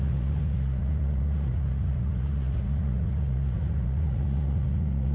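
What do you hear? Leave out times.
Aircraft engine droning steadily, an even low hum that holds the same pitch throughout.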